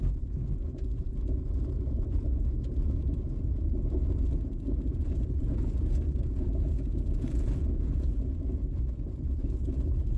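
Car driving on a rough gravel road, heard from inside the cabin: a steady low rumble of tyres and engine, with a few faint scattered ticks.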